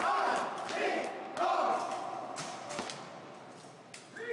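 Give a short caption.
A drill team's routine on a hard floor: many sharp stomps and slaps, with shouted voices calling along.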